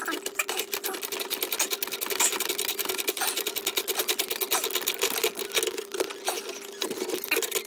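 A small power driver's motor running steadily with rapid clicking, turning a socket on an extension bar onto a bolt in the washing machine's front frame.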